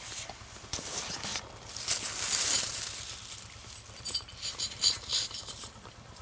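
Close rustling and scraping as a hand brushes through grass and handles a thin metal bar, in several short scratchy bursts that come quickest about four and a half to five and a half seconds in.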